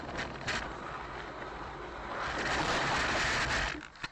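Car's road and tyre noise on a wet road, heard from inside the car, with two short clicks about half a second in. A louder rushing noise follows for about a second and a half as the car runs wide at a bend toward the guardrail, then the sound cuts off abruptly.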